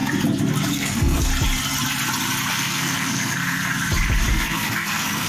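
Toilet flushing, set off by a pneumatic Catis-type wall push button: water rushes steadily into the bowl, with two dull thumps partway through. The flush triggering at all is the sign that the worn button plunger, patched with hot glue, now pushes enough air to release the cistern valve.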